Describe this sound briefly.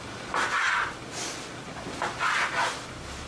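Soft dough being cut into pieces on a floured wooden board and rolled into balls between the palms against the wood: a few short knocks and scrapes.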